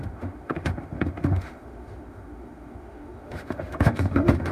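Slime being squished and pulled by hand in a plastic container: a run of small sticky clicks and squelches, sparser in the middle and busier again near the end.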